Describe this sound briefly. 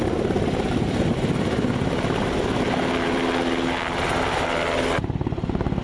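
UH-60 Black Hawk medevac helicopter running loud and steady: rotor and turbine noise as it hovers, sits with its rotors turning and flies away.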